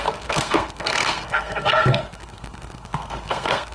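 Irregular plastic clicks and knocks from handling an S197 Mustang's plastic grille while the T25 Torx screws holding the fog-light housings are unscrewed, some knocks ringing briefly.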